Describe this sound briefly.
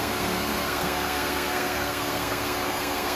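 Shallow rocky mountain river running over boulders, a steady rush of water.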